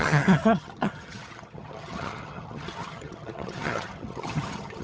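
A man's short wordless exclamation near the start, then steps sloshing through marsh water about twice a second, with wind on the microphone.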